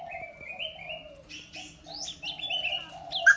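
Several small birds chirping in short quick notes, over a dove cooing low and repeatedly; the chirps get louder and busier near the end.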